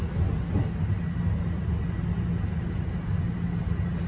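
Toronto subway train heard from inside the passenger car: a steady low rumble of the train running as it comes into a station, with a faint steady high whine over it.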